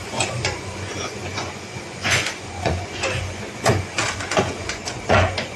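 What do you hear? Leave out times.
Irregular plastic clicks and knocks from hands working the carriage belt onto the spring-loaded idler pulley of a Canon G3060 inkjet printer.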